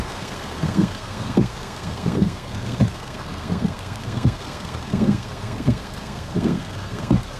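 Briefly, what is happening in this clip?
Rain falling on a car, heard from inside the cabin.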